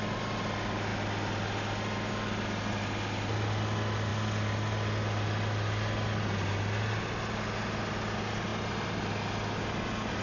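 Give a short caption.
Onboard sound of a VTOL fixed-wing drone in flight.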